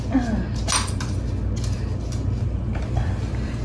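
A single light metallic clink about a second in: a small dog's metal ID tag jingling against its collar ring.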